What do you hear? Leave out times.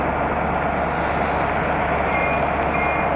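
Norfolk Southern diesel locomotive running with a steady low drone.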